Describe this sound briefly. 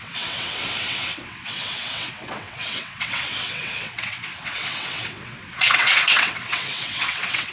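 Aerosol spray paint can hissing, first in many short quick puffs.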